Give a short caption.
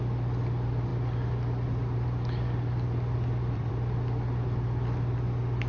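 Steady low machine hum at an even level.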